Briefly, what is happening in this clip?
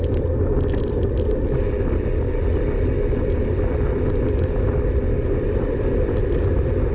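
Car driving on the road, a steady loud rumble of engine and tyre noise.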